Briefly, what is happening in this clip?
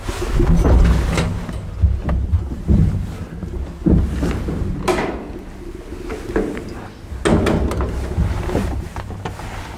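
Old traction elevator car: a steady low hum, broken by several clunks and longer rattling, sliding bursts from the car's doors and gate.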